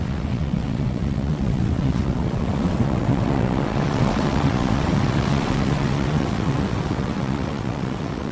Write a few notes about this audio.
Chicken crowing, Bird cry, Sound of the traffic, Sound of the waves, Rolling stones, Zoom H2n MS+XY